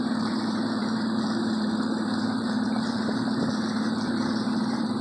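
Evinrude 135 outboard motor running steadily under way, a constant drone with no change in pitch.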